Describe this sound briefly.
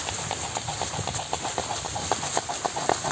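A swan running along the water's surface to take off.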